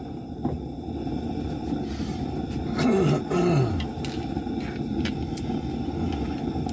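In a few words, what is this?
gas stove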